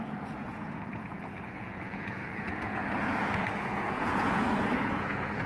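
Street traffic: a vehicle's engine and tyres running on the road, with a steady low hum, growing louder about two and a half seconds in.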